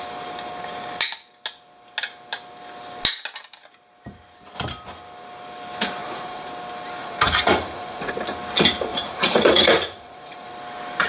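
Sharp snaps and clicks of side-cutting pliers working parts off an induction cooktop's circuit board. There are two loud snaps in the first few seconds, then a run of clicks and knocks as the pliers and the board are handled and set down.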